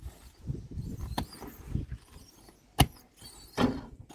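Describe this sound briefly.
A series of sharp knocks and dull thumps over low rumbling.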